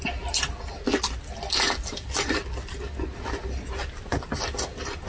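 Close-miked mukbang eating: chewing and biting grilled meat and fresh green chili, with irregular crunches and sharp clicks.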